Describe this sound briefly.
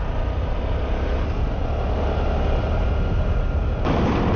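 Motor scooter engine running steadily while riding, under a rush of wind and road noise.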